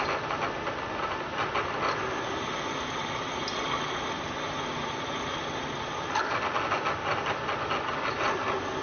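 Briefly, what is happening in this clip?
Bridgeport mill with a 2J variable-speed head, running at 800 RPM as a half-inch drill bit cuts into a steel bar.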